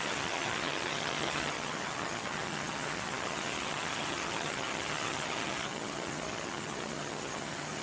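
Forest waterfall: a steady rush of water falling over rock. The highest part of the hiss cuts away abruptly near the end, leaving a duller rush.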